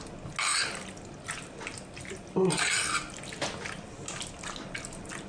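Metal spoon stirring raw marinated pork strips in a ceramic bowl: a run of irregular clinks and scrapes against the bowl, the loudest about half a second in and around three seconds in.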